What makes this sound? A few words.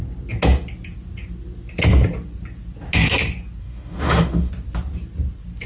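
scraping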